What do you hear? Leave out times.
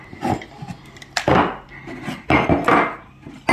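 Ceramic mugs and cups being shuffled upside down on a wooden tabletop: a string of clunks as they are set down and knocked together.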